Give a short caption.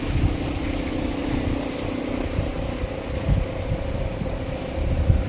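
Wind buffeting the microphone in irregular low rumbles over a steady faint hum.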